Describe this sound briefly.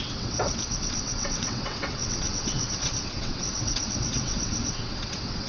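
Jungle insects, crickets among them, calling in a steady high-pitched chorus.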